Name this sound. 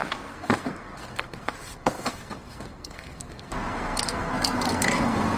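packaging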